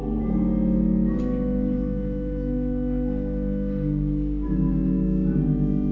St.Nikolai, Altstadt Spandau, Berlin, Deutschland - choir concert
public choir concert at St.Nikolai church, Berlin Spandau
(Sony PCM D50, Primo EM172)